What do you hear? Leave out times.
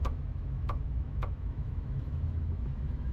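Heavy cleaver chopping roast duck and pork on a thick wooden chopping block.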